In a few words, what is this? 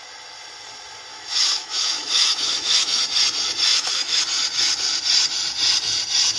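model train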